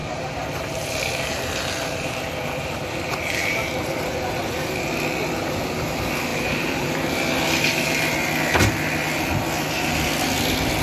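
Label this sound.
machinery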